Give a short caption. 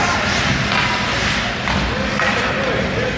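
Indistinct voices of hockey players and spectators in an ice rink during a stoppage in play, over a steady low hum, with a few scattered knocks.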